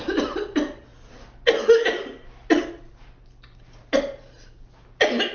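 A man coughing in a sudden fit: a string of harsh coughs in short clusters, roughly one burst a second.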